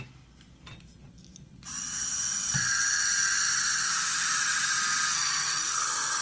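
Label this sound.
electric wine opener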